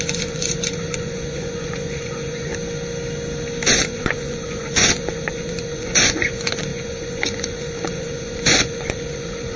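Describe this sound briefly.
Hand screwdriver turning screws into a reel-to-reel tape deck.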